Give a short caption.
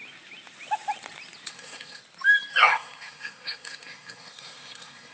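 Hunting dogs baying while running a rabbit's trail.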